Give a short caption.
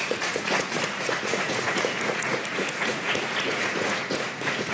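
Audience applauding.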